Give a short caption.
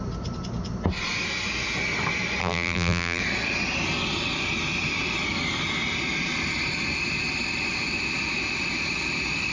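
Brazing torch flame hissing steadily with a high whistling tone while it heats a copper refrigerant line joint.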